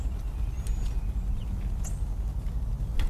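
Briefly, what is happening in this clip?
Scattered short, high, thin bird chirps over a steady low outdoor rumble.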